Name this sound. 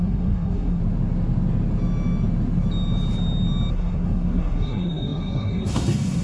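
truck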